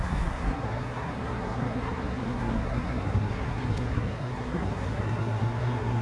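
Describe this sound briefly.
Steady road traffic rumble from passing cars.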